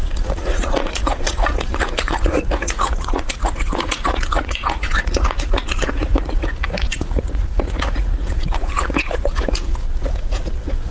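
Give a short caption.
Close-miked eating sounds: biting, chewing, sucking and lip-smacking as chili-coated braised meat is gnawed off small bones, in a dense, irregular stream over a steady low hum.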